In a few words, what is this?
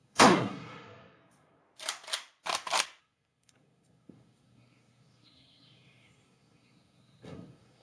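rifle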